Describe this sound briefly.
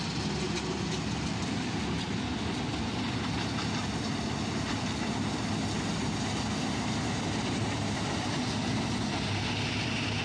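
Combine harvester running steadily while cutting and threshing wheat: a continuous engine drone under the dense noise of the header and threshing works.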